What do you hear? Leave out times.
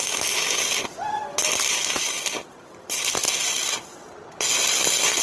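Stick-welding arc on galvanized angle steel, a 4 mm electrode running a vertical first pass: a sizzling, crackling arc.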